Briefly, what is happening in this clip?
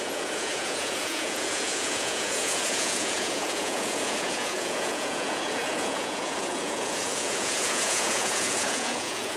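Diesel locomotive horn sounding a chord.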